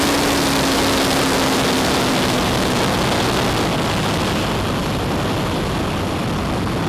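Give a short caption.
Radio-controlled P-51 Mustang model in flight, heard from a camera mounted on the plane: its motor and propeller running continuously under heavy wind rush, the engine note drifting slowly up and down in pitch as it manoeuvres.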